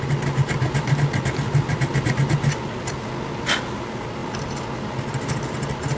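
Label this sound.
needle file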